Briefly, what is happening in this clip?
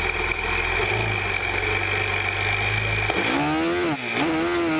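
Yamaha YFZ 450R's single-cylinder four-stroke engine running steadily along a sandy trail.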